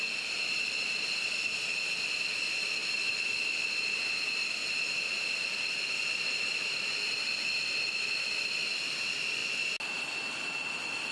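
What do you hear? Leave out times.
F-15E Strike Eagle jet engines running on the flight line: a loud, steady high-pitched turbine whine over a broad rushing noise.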